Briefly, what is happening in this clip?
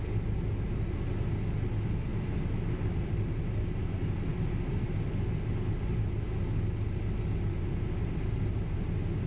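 Helicopter in flight heard from inside the cabin: a loud, steady drone of engine and rotor.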